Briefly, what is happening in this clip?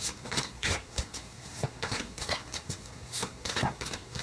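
A deck of tarot cards being shuffled by hand, a quiet, irregular run of card clicks and flicks.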